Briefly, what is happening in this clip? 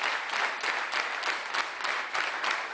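Audience applauding: a long, steady round of dense clapping with a few faint calls over it.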